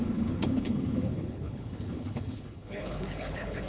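Renault Trucks T 460 diesel engine being switched off with the key: its steady idle hum fades away over about two seconds. Just before the end it gives way abruptly to a different steady outdoor background.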